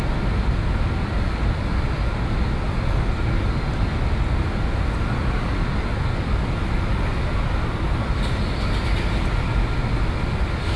ZhongAn Park, Taipei City - Noise
Environmental Noise, Night in the park
Please turn up the volume a little
Binaural recordings, Sony PCM D100 + Soundman OKM II
Zhongshan District, Taipei City, Taiwan, 28 February 2014